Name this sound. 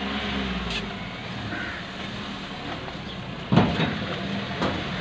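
vehicle horn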